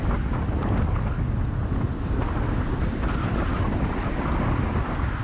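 Wind buffeting the microphone: a steady, heavy low rush with no let-up.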